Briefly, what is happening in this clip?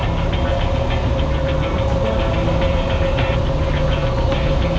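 Cessna 172's piston engine throttled back for landing, a steady drone with a constant whine on top, heard through the cockpit intercom as the plane floats over the runway in the flare.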